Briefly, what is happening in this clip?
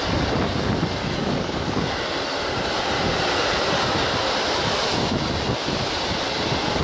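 Freight train of double-deck car-transporter wagons passing close by at speed: a loud, steady rumble and rattle of wheels on rail.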